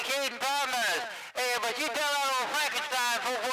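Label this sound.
CB radio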